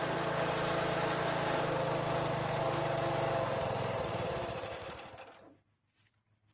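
Small gasoline engine of a Craftsman 27-ton log splitter running steadily, then shut off by hand about three and a half seconds in: it slows unevenly and dies away about five and a half seconds in.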